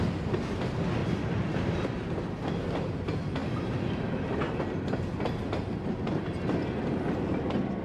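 Loaded covered hopper cars of a freight train rolling past close by, a steady rumble with wheels clicking over the rail joints. Near the end the trailing GP10 locomotive rolls by, with a sharp click about seven and a half seconds in.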